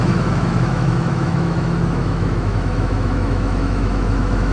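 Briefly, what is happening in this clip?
John Deere 6830 Premium tractor's six-cylinder diesel engine idling with a steady low hum.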